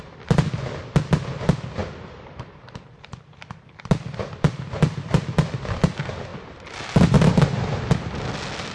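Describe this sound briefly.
Multi-shot consumer firework firing a rapid string of shots, each launch and burst a sharp bang with a deep thud.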